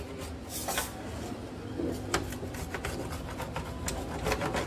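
Kitchen work clattering at a street-food stall: scattered knocks, clinks and scrapes of utensils over a low steady hum.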